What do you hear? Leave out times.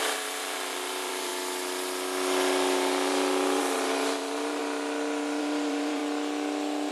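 Rite 750 Earthquake tractor's Detroit Diesel engine working hard under load as it pulls a wide field implement.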